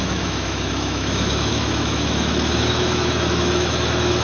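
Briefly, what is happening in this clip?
Farmall C tractor's four-cylinder gasoline engine idling steadily after being brought back to running.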